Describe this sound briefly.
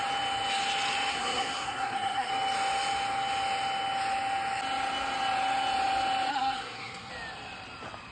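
Upright vacuum cleaner running through its hose attachment: a steady high whine over the hiss of rushing air.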